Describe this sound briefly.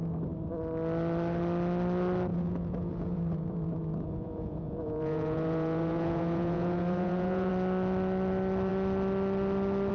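Yamaha MT-09's three-cylinder engine through a Yoshimura R55 slip-on exhaust, under way.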